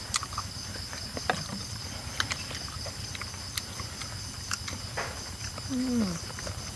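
Small clicks of chopsticks and bowls while eating, over a steady high-pitched chirring of insects. About five and a half seconds in, a short falling 'mmm' hum from one of the eaters.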